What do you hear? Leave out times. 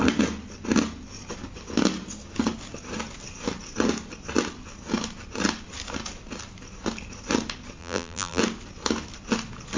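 Crushed white ice being bitten and chewed close to the microphone.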